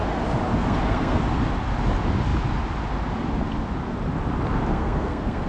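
City street traffic noise: a steady low rumble and hiss of passing vehicles, with wind buffeting the microphone.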